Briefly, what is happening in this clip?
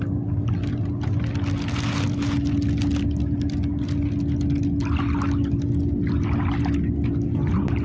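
Shallow sea water sloshing and trickling in repeated washes, over a steady low hum.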